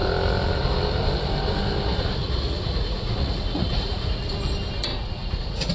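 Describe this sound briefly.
Ladle scraping as it spreads dosa batter in circles across a hot flat iron griddle, over a steady low hum.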